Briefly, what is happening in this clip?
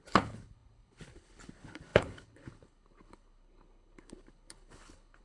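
Paper packaging being handled.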